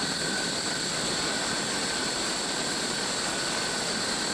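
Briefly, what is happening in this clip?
Ryobi One+ 18-volt cordless circular saw cutting steadily along a door, a continuous high whine from motor and blade in the wood. The blade is a bit dull and the battery is getting weak.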